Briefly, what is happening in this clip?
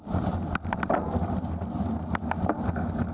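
Wind buffeting the microphone and the rattle of a Specialized Crux Elite X1 cyclocross bike riding over rough ground, with frequent clicks and knocks.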